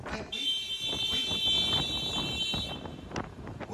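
A steady high-pitched tone, like an alarm or a squealing brake, sounds for about two and a half seconds over the rumble of city street noise and wind on the microphone.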